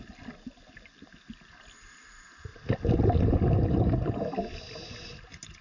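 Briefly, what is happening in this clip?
Scuba divers breathing through regulators underwater.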